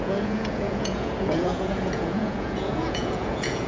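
Metal cutlery clinking against a ceramic plate a few times as meat is pulled apart, over a murmur of voices.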